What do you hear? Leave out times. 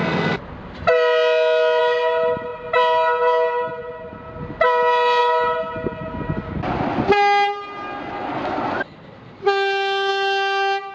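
A run of diesel locomotive air horns, one engine after another, including DE, DH and DSC class shunters.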